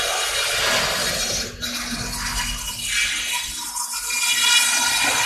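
Spindle of a five-axis CNC router running at high speed while its cutter mills a block of polystyrene foam: a steady high whine over a hissing cutting noise, dipping briefly about one and a half seconds in.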